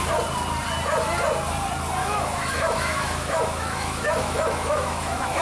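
A dog barking repeatedly over the voices of a crowd, with a steady low hum underneath.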